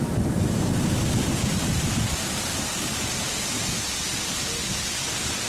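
Steam locomotive hissing steam loudly and steadily as the train moves past the platform, over a low rumble that fades about two seconds in.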